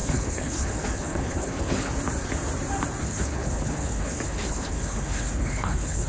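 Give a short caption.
Steady high-pitched chorus of insects chirring, with a few faint sharp knocks now and then.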